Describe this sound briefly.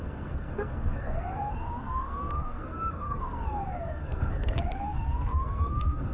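Fire service response vehicle's siren, heard from inside the vehicle over engine and road noise.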